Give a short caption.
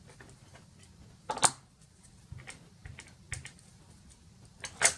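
Hands handling a plastic stamp ink pad on a cutting mat: a few light taps and clicks.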